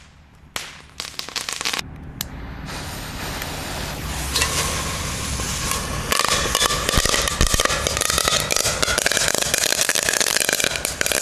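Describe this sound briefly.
Crackling strings crackling inside a small stainless steel pot.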